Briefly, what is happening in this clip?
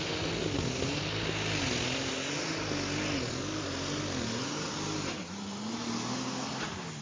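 Super Stock pulling tractor's turbocharged engine running flat out under the load of the sled, its revs wavering up and down.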